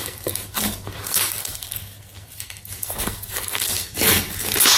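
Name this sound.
slime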